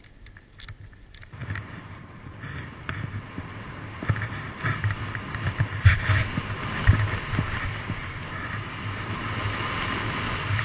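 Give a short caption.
Snowboard sliding through powder snow with wind on the camera microphone.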